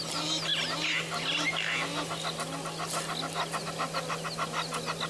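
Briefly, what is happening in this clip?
Outdoor bushveld chorus of calling birds.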